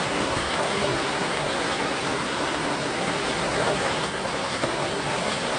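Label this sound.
stream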